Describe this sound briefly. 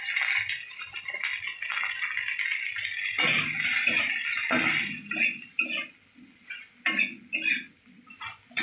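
Metal spatula scraping and knocking against a metal kadai as okra coated in gram flour is stirred and tossed.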